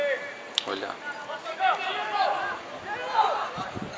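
Distant shouts and calls of players and spectators at an outdoor football match, scattered voices over open-air ambience, with a brief sharp click a little under a second in.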